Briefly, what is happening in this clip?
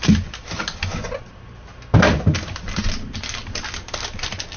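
Foil trading-card pack and box wrapping handled in gloved hands: crinkling and rapid small clicks.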